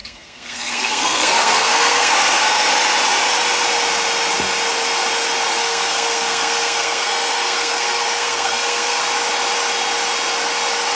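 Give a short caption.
Electric drill spinning a wire wheel brush against the ribbed cast-iron side of a Jøtul 602 wood stove, scrubbing off rust: a steady motor whine with a scratching hiss.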